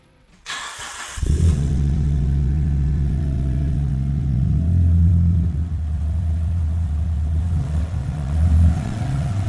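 Mitsubishi Lancer Evolution VI's turbocharged 2.0-litre four-cylinder engine cold-started: the starter cranks briefly about half a second in, the engine catches and settles into a steady fast idle to warm the oil. Near the end the engine note shifts as the car pulls away.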